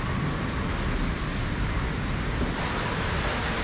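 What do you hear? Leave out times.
Steady rushing background noise, even throughout with no distinct events.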